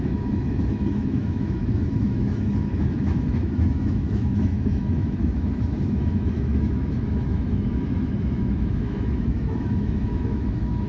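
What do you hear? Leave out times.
Freight train's covered hopper cars rolling past: a steady, loud rumble of steel wheels on rail with clickety-clack over the rail joints.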